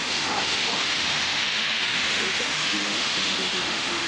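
Steady hiss of car tyres on a wet, slushy street, swelling about a second in and easing off toward the end.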